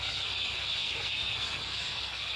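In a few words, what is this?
bird flock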